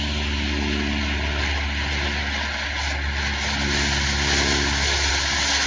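Cutting Edge Fireworks Mammoth smoke firework hissing steadily as it vents yellow smoke, over a constant low rumble.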